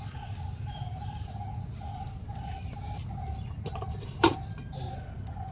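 A metal pot lid is set down on a kadhai with one sharp clank about four and a half seconds in, after a small clink of a ladle near the start. Behind it a faint animal call repeats several times a second.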